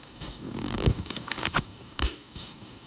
Sound effects > Objects / House appliances
Household objects for sound recognition game